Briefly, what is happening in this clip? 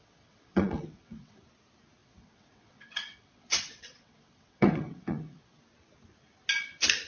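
Full glass beer bottles clinking against each other and knocking down onto a tabletop as they are picked up and moved, a few dozen separate clinks and thuds.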